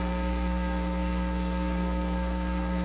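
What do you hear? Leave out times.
Steady electrical mains hum with a buzzy edge from many overtones, carried on the chamber's open microphone line.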